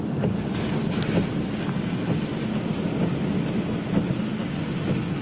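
Car driving along a rain-soaked road in a storm, heard from inside the cabin: a steady low rumble of tyre and wind noise with a few light ticks.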